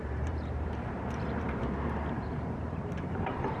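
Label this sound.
wheel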